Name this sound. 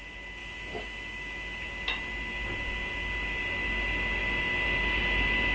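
mains hum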